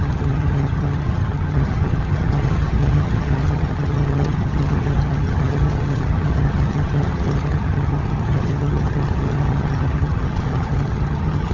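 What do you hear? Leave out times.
Steady road noise heard from inside a moving car: a low rumble with tyre noise from the wet pavement.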